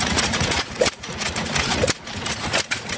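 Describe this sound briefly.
Several antique flywheel stationary gas engines running together, a fast steady mechanical clatter with a few brief dips in loudness.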